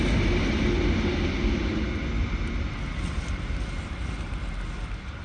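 Diesel-electric locomotives running light, their engines rumbling with wheel noise on the rails, fading steadily as they move away.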